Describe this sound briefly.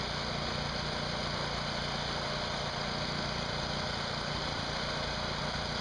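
Small gasoline engine of a 2500 psi pressure washer running steadily, with the hiss of its high-pressure water spray striking a Tesla turbine's disk.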